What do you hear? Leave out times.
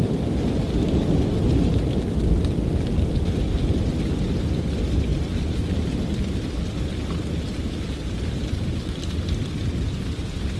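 Thunder over steady rain.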